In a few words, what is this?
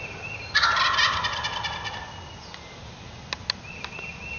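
wild turkey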